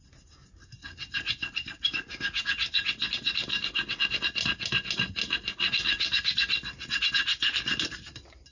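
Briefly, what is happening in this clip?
A flat plastic burnishing stick rubbed rapidly back and forth over a rub-on transfer on a curved glass jar, burnishing the design so it lifts off its carrier sheet onto the glass.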